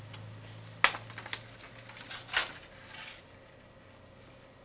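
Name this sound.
plastic container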